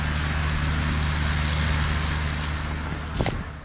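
A 1965 Chevrolet Corvair's air-cooled flat-six engine running steadily as a low drone, with a brief sound about three and a half seconds in. It fades out at the very end.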